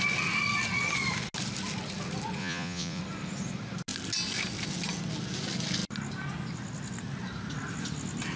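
Rooster crowing: one held call about a second long near the start, and another near the end, over a steady low hum. A sharp click comes a little past the middle.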